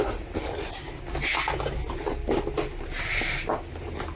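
Cardboard and plastic packaging being handled: a cardboard insert slides in the box and the plastic wrap rustles, with two longer swishes and a few light knocks.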